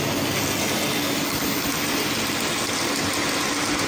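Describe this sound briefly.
Model railway goods train of short wagons rolling past on the track.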